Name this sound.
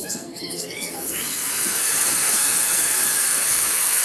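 angle grinder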